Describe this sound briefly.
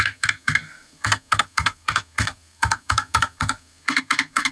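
NuPhy Air60 low-profile mechanical keyboard being typed on: runs of fast keystrokes broken by short pauses.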